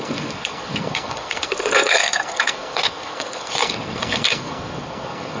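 A series of sharp metallic clicks and knocks from an olive-green metal canister being handled and set down. The loudest come in a cluster about two seconds in and again near three, four and four and a half seconds in.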